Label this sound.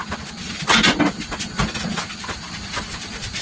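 knock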